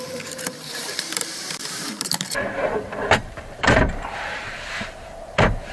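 A wooden tabletop board being handled and set in place in a van: first a stretch of scraping and small clicks, then two sharp wooden knocks, about halfway through and near the end.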